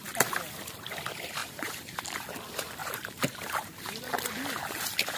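Wading through shallow river water while setting out plastic duck decoys: water sloshing around the legs, with a few sharp knocks spread through.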